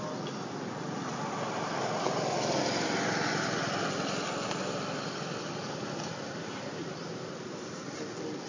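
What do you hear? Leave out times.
A vehicle passing by.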